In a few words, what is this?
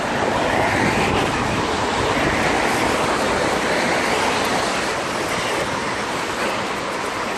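wind noise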